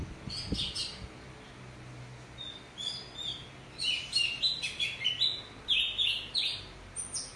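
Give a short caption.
Caged orange-headed thrush singing loudly in bursts of quick, varied phrases full of rough mimicked notes, with short pauses between bursts.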